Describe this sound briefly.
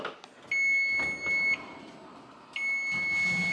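Oven timer beeping.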